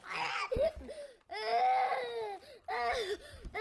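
A young child crying, with one long, held wail about halfway through and shorter broken cries around it.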